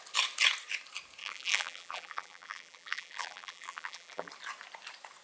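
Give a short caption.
English cocker spaniel crunching and chewing raw celery sticks.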